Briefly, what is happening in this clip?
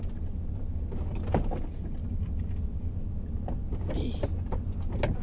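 Truck engine idling steadily underneath, with a series of clunks, knocks and scrapes as a moped frame and wheel are slid into the truck's cargo area.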